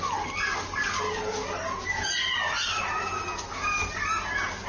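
Shiba Inu puppy whining and yipping in short, high squeals, loudest about two seconds in.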